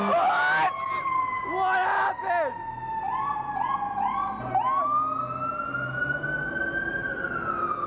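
Fire engine siren sounding as the truck drives past: a long, slowly falling wail, then a few short rising whoops, then a long wail that rises and falls again.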